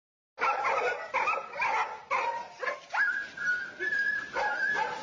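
Dog yelping in a run of short, high, pitched cries, with one long high whine held for over a second near the middle.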